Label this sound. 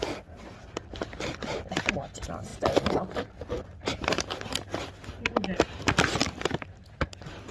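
handling noise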